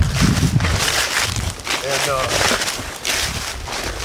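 Footsteps crunching through dry fallen leaves at a steady walking pace, with a brief voice sound about two seconds in.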